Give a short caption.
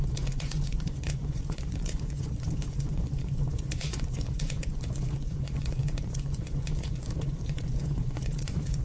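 Open fire crackling.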